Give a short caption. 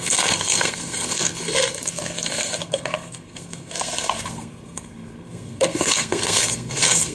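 Pill bottles and a blister pack handled on a hard countertop: foil and plastic crinkling as capsules are pressed out, and bottles clicking and being set down, in bursts with quieter pauses between.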